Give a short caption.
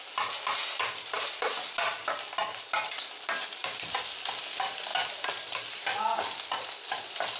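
Eggs sizzling in hot fat in a non-stick pan while a wooden spatula stirs and scrapes them into scrambled egg.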